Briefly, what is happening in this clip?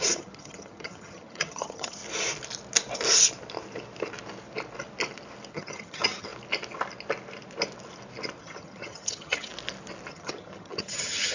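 Close-miked chewing of thick cheese-pizza crust, with wet smacks and crunchy bites repeating unevenly and a few louder bites.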